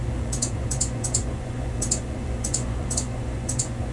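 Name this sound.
computer mouse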